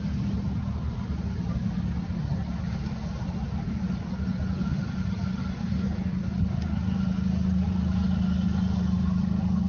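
A steady low mechanical rumble that runs on without a break and grows slightly louder in the second half.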